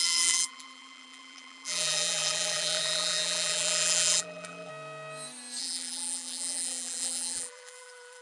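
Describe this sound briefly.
Wooden boards knocking and clattering as they are handled.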